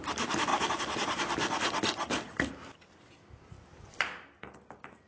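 Small saw blade of a Leatherman Rebar multi-tool cutting through a wooden branch in quick back-and-forth rasping strokes for about three seconds. Then a sharp knock about four seconds in as the cut-off piece comes away, and a few light clicks.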